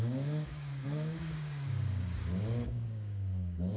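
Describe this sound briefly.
2013 Ford Focus's four-cylinder petrol engine heard through an aftermarket axle-back exhaust with dual tips, idling steadily.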